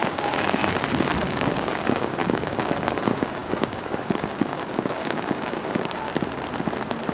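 Steady patter of rain, a dense crackle of drops.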